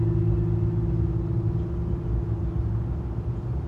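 Dramatic background score: a low, steady drone under a single held, ringing gong-like note that slowly fades and dies away near the end.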